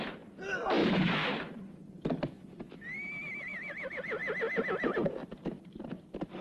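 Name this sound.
horse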